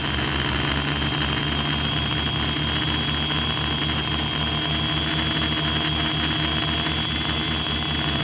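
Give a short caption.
RC model aircraft's motor and propellers running steadily, heard right at the on-board camera.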